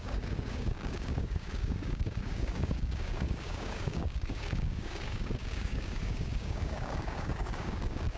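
Heavy wind buffeting on the microphone of a moving ride camera, a steady low rumbling roar with constant flutter.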